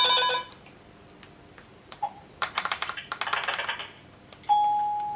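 A FERMAX DUOX video intercom monitor's ring tone stops under half a second in. A quick run of button clicks follows as the monitor is operated, and a steady beep starts near the end.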